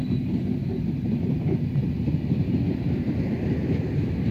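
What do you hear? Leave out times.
Bangladesh Railway intercity passenger train's PT INKA coaches rolling past and away: a steady low rumble of wheels on rail with a few sharp clicks, slowly fading.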